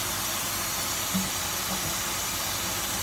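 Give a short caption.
Diced chicken, corn and vegetables sizzling and steaming in a saucepan on the stove, a steady hiss.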